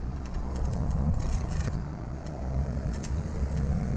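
Wind rumbling on the microphone of a camera riding on a moving bicycle, mixed with road noise and scattered light clicks and rattles.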